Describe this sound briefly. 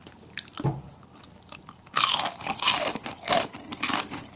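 A person biting into a crisp breaded fried pork cutlet (tonkatsu) and chewing it close to the microphone.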